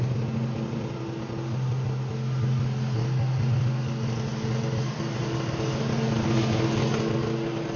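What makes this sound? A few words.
small engine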